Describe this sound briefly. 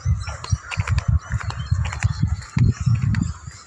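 Outdoor ambience while walking.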